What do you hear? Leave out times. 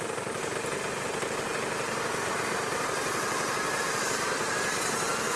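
Peugeot Jet C-Tech 50cc two-stroke scooter idling in street traffic.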